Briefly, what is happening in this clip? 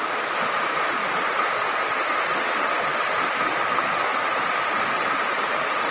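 Floodwater rushing steadily down a swollen river that is still rising, with a thin, steady high tone running through it. A few low bumps on the microphone come and go.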